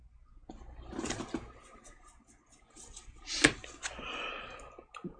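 Sleeved playing cards being handled over a table: soft rustling and sliding of cards, with a sharp click about three and a half seconds in.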